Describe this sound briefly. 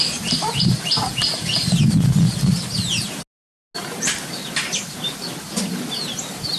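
A steady run of rapid, high-pitched animal chirps or peeps. A few sharp knocks.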